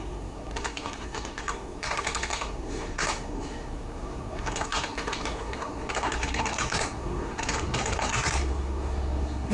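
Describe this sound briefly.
Typing on a computer keyboard in irregular bursts of keystrokes, with pauses between them.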